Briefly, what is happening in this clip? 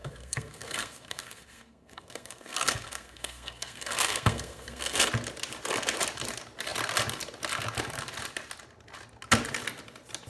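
A chocolate bar's wrapper being peeled and torn open by hand, crinkling and crackling with scattered sharp clicks.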